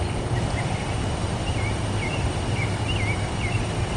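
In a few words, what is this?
animal calls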